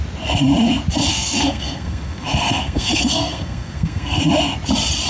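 A dozing beagle breathing noisily through its nose: three wheezy, snuffling breaths about two seconds apart, each a short intake followed by a longer breath out.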